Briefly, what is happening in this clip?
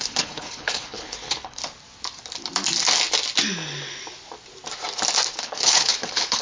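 Packing tape being cut and peeled off a cardboard packing insert: irregular crackling rasps and clicks.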